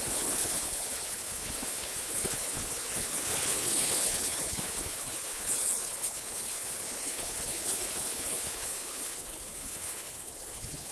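Sea waves surging in and breaking against rocks, the wash swelling and easing.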